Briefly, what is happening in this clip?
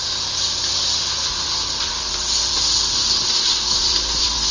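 High-pressure drain jetter running.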